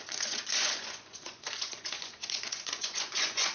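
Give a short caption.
Plastic packaging crinkling and crackling in quick, irregular clicks as hands unwrap bagged parts from a kit box.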